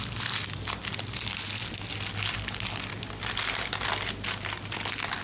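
Thin plastic wrapping crinkling and rustling in irregular crackles as it is unfolded and pulled off a new harmonica.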